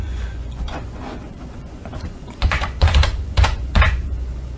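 Keystrokes on a computer keyboard: after a quiet stretch, a handful of sharp clicks in the second half, over a low steady hum.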